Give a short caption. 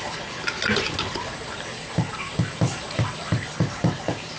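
Rubbing alcohol being tipped from a plastic jug onto a paper towel: a run of small irregular drips and ticks from the liquid and the handled jug.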